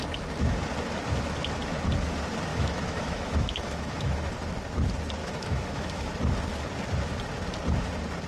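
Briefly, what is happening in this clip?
Heavy rain on a car's windshield and roof, heard from inside the car.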